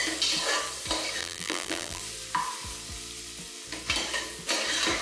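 Carrot and beetroot frying in butter in a pressure cooker: a steady sizzle, with irregular scraping strokes of a spoon stirring against the pot.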